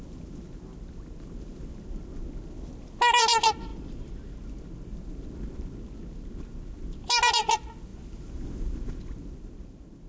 Trumpeter Swans fly land splash loud calls 2pm TTP A 190401
Trumpeter Swans land on water and make distinctive honking calls. Homemade parabolic with EM172s.